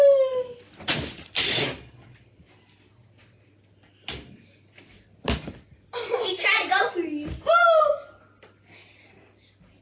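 A child's voice making a wordless cry that falls in pitch, then a breathy burst, a few sharp knocks, and more excited wordless child vocalising ending in another falling cry.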